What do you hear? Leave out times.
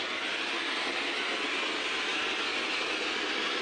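Ground fountain firework (anar) spraying a tall column of sparks, with a loud, steady hiss.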